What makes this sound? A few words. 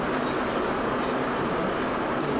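background noise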